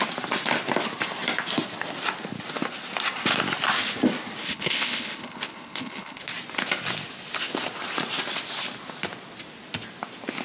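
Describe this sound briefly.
A sheet of paper being folded and creased by hand: irregular crinkling and rustling with short, sharp crackles as the folds are pressed down.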